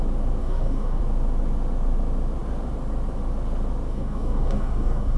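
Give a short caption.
Four-wheel-drive vehicle's engine and tyre rumble heard from inside the cab while driving slowly along a rough dirt track.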